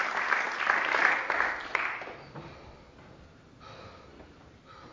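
Audience applauding, the clapping fading out about two seconds in and leaving a quiet room.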